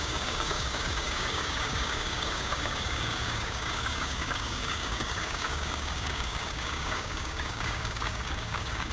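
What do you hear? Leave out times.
Piping-hot oil sizzling and crackling as it is poured over raw black drum fillets in a foil pan, flash-frying the fish.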